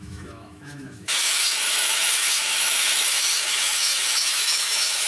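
Angle grinder grinding steel, starting abruptly about a second in and then running steadily.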